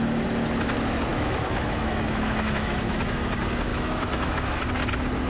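Wind buffeting the microphone of a moving rider, with a steady low hum underneath.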